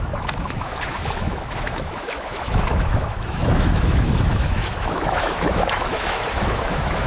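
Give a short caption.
Water rushing and splashing along a sailing kayak's hull as it moves under sail, with wind buffeting the microphone in gusts.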